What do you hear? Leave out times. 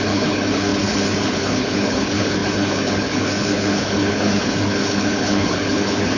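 Front-loading washing machine in its wash phase: the motor hums steadily as the drum turns and tumbles soapy laundry through the water, with a few brief clicks along the way.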